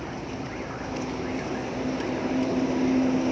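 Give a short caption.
Road traffic dominated by a large vehicle's engine running close by, with a steady low engine tone.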